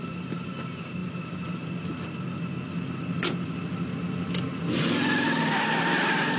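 A car engine runs at idle. A door shuts with a sharp knock about three and a half seconds in. The engine then revs hard and the car speeds away with a squeal of tyres, loud for about two seconds before fading.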